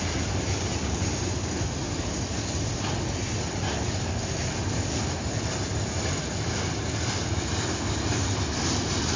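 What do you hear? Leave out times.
Freight cars of a passing CSX train rolling by close at hand: a steady rumble of steel wheels on the rails, with a high wheel squeal on top.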